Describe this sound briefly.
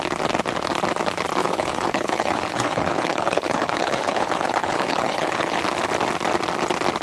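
Steady rain, a dense patter of many small drops on the fabric of a beach umbrella overhead and on the water around a kayak.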